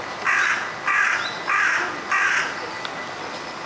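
A crow cawing four times in quick succession, harsh calls evenly spaced about two-thirds of a second apart.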